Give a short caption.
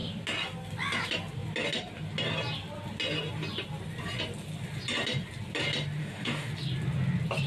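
Metal spatula scraping and clinking against a frying pan as fried raw-banana slices are stirred and turned, in quick, irregular strokes throughout.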